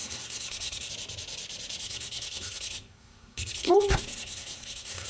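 Felt-tip marker scribbling on paper in quick back-and-forth strokes, a steady scratchy hiss that drops out briefly about halfway.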